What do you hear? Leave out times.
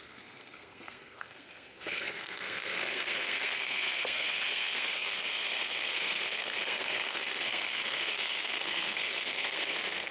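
Category 1 ground fountain firework burning.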